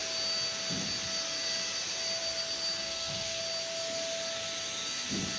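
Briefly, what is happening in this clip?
Handheld electric spray gun running steadily while spraying: a constant motor whine over a hiss.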